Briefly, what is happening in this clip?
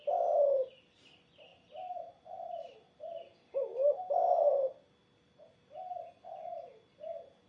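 Spotted dove cooing repeatedly.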